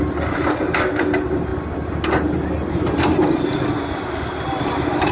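Backhoe excavator engine running steadily, with about six sharp clanks and thuds as the bucket works, dumping soil into a tractor trolley and swinging back down to dig.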